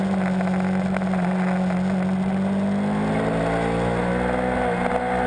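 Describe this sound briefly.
Kawasaki Ninja 650's parallel-twin engine at speed on a race track, its revs climbing and falling several times as the rider accelerates out of corners and backs off into them.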